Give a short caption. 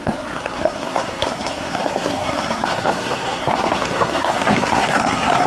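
An SUV driving slowly past on a loose gravel road: tyres crunching and popping stones over a low engine hum.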